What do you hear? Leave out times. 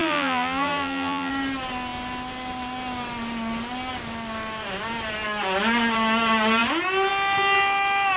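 High-speed rotary tool with a small cutting disc, cutting through the plastic of a SATA connector on a hard-drive converter board. Its whine drops in pitch as the disc bites into the plastic and rises again when it is eased off.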